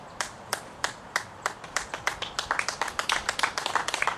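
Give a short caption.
A small group of spectators clapping.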